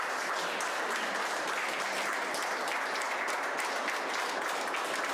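A crowd of people applauding, loud and steady.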